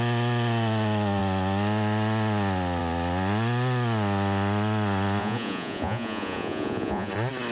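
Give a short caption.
Stihl 031AV two-stroke chainsaw cutting wood under load, its pitch wavering.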